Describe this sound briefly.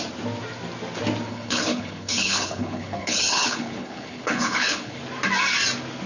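Metal spatula scraping and stirring chopped bottle gourd in an aluminium kadai.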